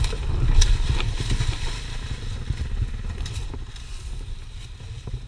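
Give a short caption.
Enduro dirt bike's engine running at low revs on a rough downhill, with frequent knocks and clatter from the bike over rocks and branches.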